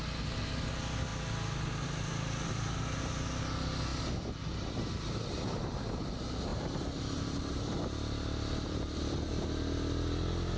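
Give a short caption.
John Deere 7530 tractor's six-cylinder diesel running steadily under load while driving its Lely Splendimo disc mowers through cut grass.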